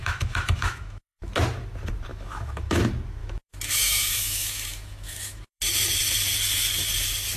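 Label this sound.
drill pen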